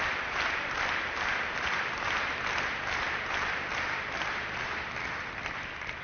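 Tennis arena crowd applauding, clapping together in a steady rhythm of about three claps a second; the clapping stops near the end.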